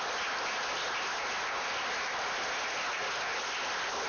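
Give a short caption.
Audience applauding: loud, steady clapping from a hall full of people.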